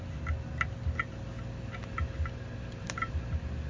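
Small, irregular metallic ticks, two or three a second with one sharper click about three seconds in, as a 4-40 tap is turned by hand with a T-handle tap wrench, cutting threads into a metal plate.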